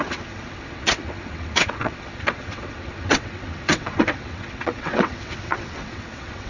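About seven irregular, sharp clacks from a pneumatic nail gun firing nails into thin pallet-wood strips, mixed with lighter knocks of wood and tools set down on the workbench. The loudest clack comes about three and a half seconds in, and the last sounds fade out about two seconds before the end.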